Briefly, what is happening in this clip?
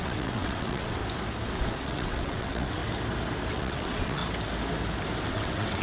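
Single outboard motor on a small NauticStar center-console boat running at low speed as it passes, a steady low hum over a wash of water noise.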